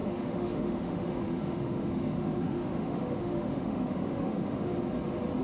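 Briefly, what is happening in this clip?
Steady roar and hum of a commercial kitchen's extraction hood fan and lit gas wok burners.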